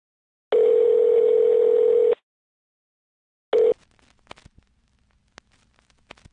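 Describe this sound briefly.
Telephone ringback tone.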